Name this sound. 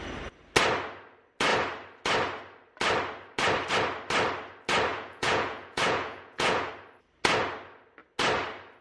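pistol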